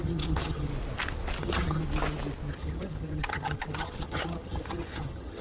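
Footsteps on a gravel and stone path: irregular sharp steps over a low hum and rumble. The sound drops away about five seconds in.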